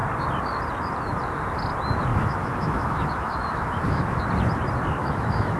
Contención Island Day 67 outer southwest - Walking to the sounds of Contención Island Day 67 Friday March 12th
The Drive Moor Place Woodlands Woodlands Avenue Westfield Grandstand Road
Back on rough grass
a lark sings beneath the wind
Distant figures
insect small
a lone runner strides
The smooth horizon north
prickles with buildings in the south